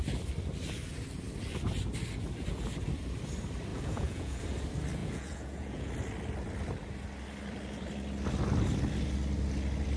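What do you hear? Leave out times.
John Deere tractor's diesel engine running as it pulls a water wagon away, with wind buffeting the microphone.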